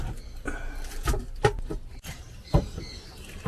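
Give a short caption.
Kitchen knife cutting raw chicken leg pieces on a wooden cutting board.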